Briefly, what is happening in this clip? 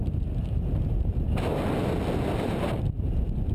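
Wind rushing over an action camera's microphone in paraglider flight.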